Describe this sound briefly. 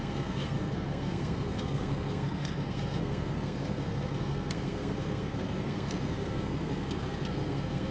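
Caterpillar C13 ACERT diesel engine of a 2007 MCI D4500CL coach running steadily, heard from inside the bus as an even, low hum.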